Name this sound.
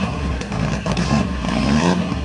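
rally car engine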